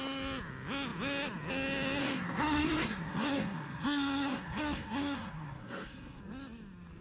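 Traxxas Revo 3.3 RC truck's nitro engine revving up and down in short throttle bursts over and over while driven on rough dirt, its high engine note rising and falling with each blip. It gets quieter over the last couple of seconds.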